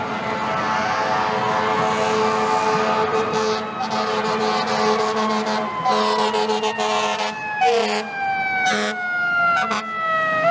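FDNY fire truck's siren wailing as it approaches, its pitch sliding slowly down over several seconds and then swooping back up near the end. Idling city bus engines hum steadily underneath.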